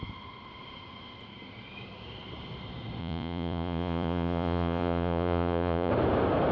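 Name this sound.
fighter jet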